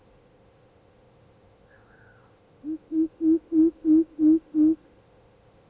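Coucal calling a series of seven deep, even hoots, about three a second, the first one softer.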